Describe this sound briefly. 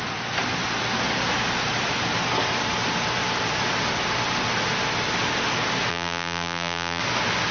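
Steady splashing hiss of water circulating in a seawater holding tank, over a low steady pump hum.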